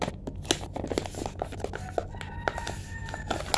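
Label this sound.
plastic packaging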